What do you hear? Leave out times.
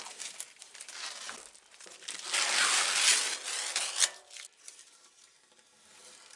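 Plastic wrapping being crumpled and pulled around a stainless steel sink, crinkling and rustling in quick crackles.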